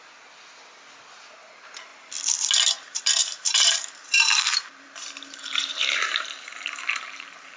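Loose dried tea poured from a tin into a glass teapot's infuser, rattling and pattering against the glass about two to four and a half seconds in, then hot water poured from a kettle into the teapot, a softer splashing that fades out.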